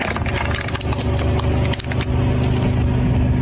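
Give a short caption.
Car engine running steadily at idle.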